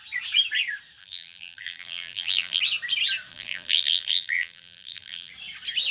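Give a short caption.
Red-whiskered bulbul of the northern type singing.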